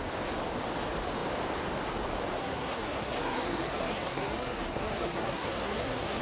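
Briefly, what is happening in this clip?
Heavy storm surf breaking on the shore in a continuous, even rush of noise.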